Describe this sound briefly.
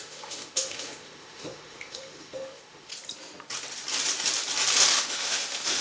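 Water noise from washing fresh broad beans.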